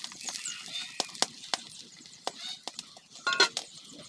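Egg omelette sizzling faintly on a hot stone griddle, with irregular sharp pops and crackles. Small birds chirp in the background, and a short animal call comes about three and a half seconds in.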